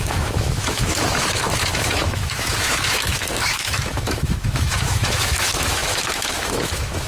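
Footsteps crunching in deep snow, with an armful of dry branches rustling and crackling as it is carried: many short sharp crackles over a low uneven rumble.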